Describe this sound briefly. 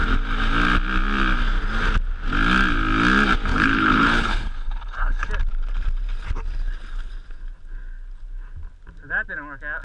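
Dirt bike engine revving hard under load on a hill climb, its pitch rising and falling with the throttle.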